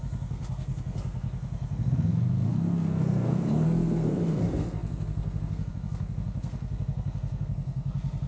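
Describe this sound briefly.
Side-by-side UTV engine running at trail speed, its revs rising and falling again and again as the throttle is worked.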